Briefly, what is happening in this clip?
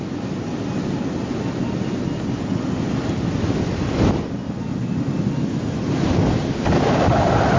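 Steady rush of airflow over a Stemme S10 motorglider's canopy, heard inside the cockpit while soaring, slowly growing louder.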